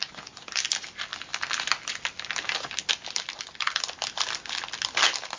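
Clear plastic wrap crinkling and crackling as a sealed sheet of punch-out game cards is handled and unwrapped, in a dense run of small crackles with a louder rustle about five seconds in.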